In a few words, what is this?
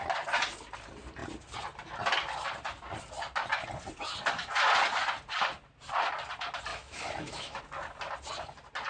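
dog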